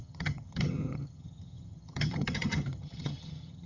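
Computer keyboard and mouse clicks: irregular quick taps, bunched in the first second and again around the middle.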